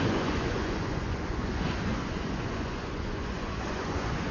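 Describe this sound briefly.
Sea waves surging and breaking against shore rocks.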